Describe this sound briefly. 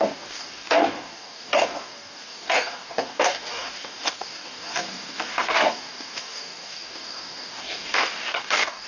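Machete chopping at a bamboo pole: irregular sharp strokes, in clusters separated by short pauses. A steady high drone of insects runs underneath.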